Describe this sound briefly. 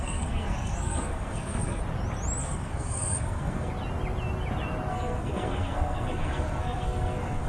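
Outdoor ambience of small birds chirping and trilling.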